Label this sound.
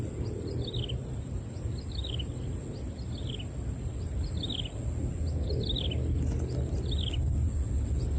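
bird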